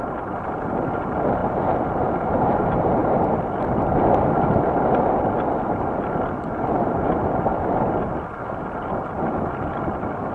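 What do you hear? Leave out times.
Wind rushing over the microphone and tyres rolling on asphalt as a road bicycle rides along at speed.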